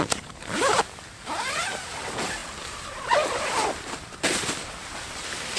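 Zipper on the door of a Naturehike Cloud Peak 2 tent being drawn open in several separate pulls.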